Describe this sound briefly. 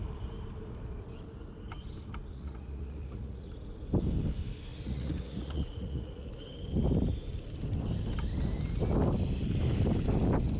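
Kyosho RC motorcycle's electric motor whining, its pitch rising and falling as the bike speeds up and slows.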